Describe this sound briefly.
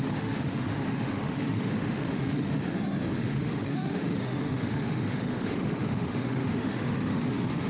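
Freight train of empty open coal wagons rolling past on the rails: a loud, steady noise of wheels running over the track.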